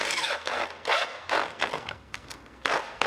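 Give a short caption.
Power drill driving an M8×1.25 tap into the engine's cylinder head, cutting a thread. It runs in many short stop-start bursts.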